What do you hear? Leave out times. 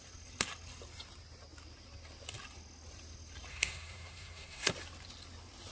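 Steady high-pitched insect chirring, like crickets, with a few quick falling chirps and scattered sharp clicks and knocks.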